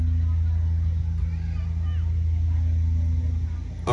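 Loud, steady low electric hum from the band's stage amplification, a deep drone with a few overtones that fades out near the end.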